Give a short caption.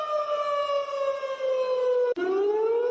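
Siren wailing.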